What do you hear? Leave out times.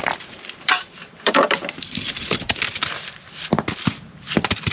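Rocks being lifted and set down on a stone fire ring.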